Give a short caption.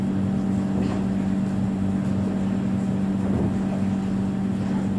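A steady mechanical hum with a few short knocks and rustles, about five in all, from the plastic of a portable swimming pool being handled.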